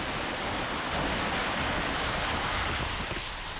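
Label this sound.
rain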